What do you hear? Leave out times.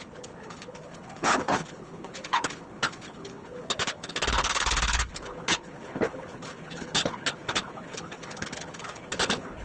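Steel chassis parts and tools being handled: scattered knocks, clanks and clicks.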